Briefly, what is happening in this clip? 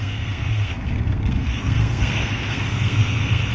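Wind rushing over a helmet camera's microphone during a parachute canopy descent. It is a steady low rumble with a hiss above it, swelling and easing in gusts.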